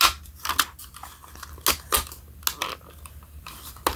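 Sharp plastic clicks and rustles, about six in all, the loudest at the very start, as a 9-volt battery is fitted into a smoke detector's battery compartment and the unit is handled. The detector gives no beep.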